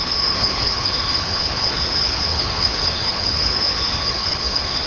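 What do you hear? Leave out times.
Steady chorus of night insects trilling high-pitched.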